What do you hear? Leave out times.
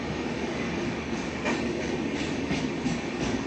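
Passenger train of LHB sleeper coaches rolling past at low speed: a steady rumble of wheels on the track, with repeated clicks as the wheels cross rail joints.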